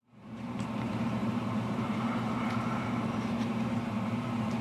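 Room tone: a steady low hum with faint background noise, fading in after a brief silence at the start.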